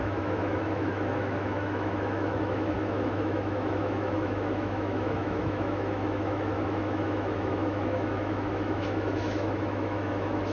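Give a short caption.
Manual lathe running.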